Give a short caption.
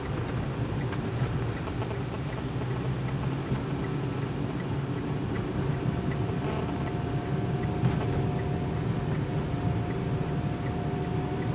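Steady road and engine noise of a car driving, heard from inside the cabin.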